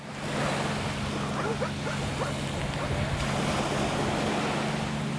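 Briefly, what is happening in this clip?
Small waves washing onto a pebble beach, with wind buffeting the microphone.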